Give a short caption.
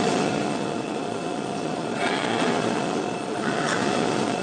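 A few faint sips and swallows of milk from a glass, with soft breaths through the nose, over a thin steady electrical hum.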